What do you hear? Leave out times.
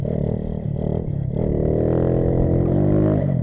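Grom-clone minibike's single-cylinder four-stroke engine revving hard as the bike is ridden, its pitch climbing and falling through the throttle and gears.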